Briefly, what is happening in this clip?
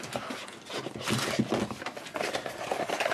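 Handling noise from a small cardboard blind box being picked up and its top flap pulled open: a string of short clicks, taps and rustles of the cardboard.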